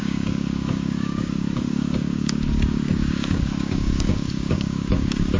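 Low, steady hum of a running engine, with irregular clicks and knocks over it.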